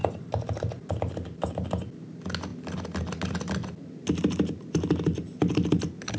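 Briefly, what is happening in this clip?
Typing on a Realforce 2 PFU Limited Edition TKL keyboard with 45 g Topre electrostatic capacitive switches.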